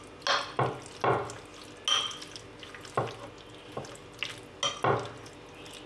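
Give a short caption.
A steel spoon stirring raw marinated chicken in a ceramic bowl, clinking and scraping against the bowl in irregular strokes.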